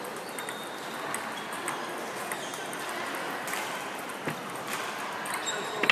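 Table tennis ball clicking off bats and table during practice play: sharp, irregularly spaced clicks over steady background noise, the loudest few coming close together near the end.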